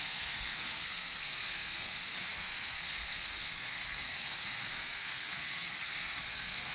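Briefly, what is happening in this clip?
Waterfall splashing down a rock face into a shallow pool: a steady hiss of falling water.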